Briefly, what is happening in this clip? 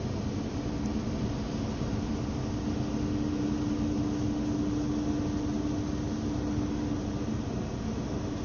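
Steady drone of a ship's engine under way, heard on board.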